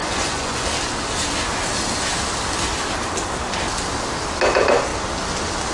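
Raw rice being stirred and toasted with oil and aromatics in a hot clay pot with a silicone spatula: a steady sizzle with the grains scraping and shifting. A short louder clatter of the spatula against the pot comes about four and a half seconds in.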